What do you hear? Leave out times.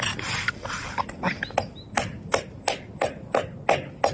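Thin first ice being struck.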